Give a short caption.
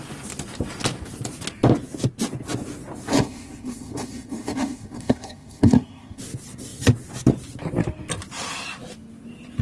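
Cloth rubbing over a hardwood cutting board as it is wiped down, with scattered sharp knocks as the board is handled on the bench.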